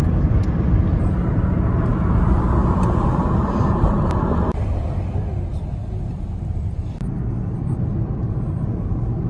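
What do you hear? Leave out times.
Steady road and engine noise heard from inside a moving car's cabin, a low rumble with a hiss above it.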